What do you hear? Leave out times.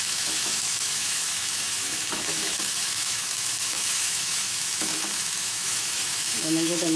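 Coconut, jaggery and chana dal filling sizzling in a nonstick frying pan as it is stirred and scraped with a plastic slotted spatula: a steady frying hiss with light scraping ticks.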